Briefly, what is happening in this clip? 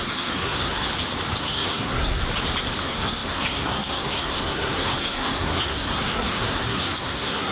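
Steady rainfall on trees and garden foliage: an even hiss of rain with many individual drops ticking close by.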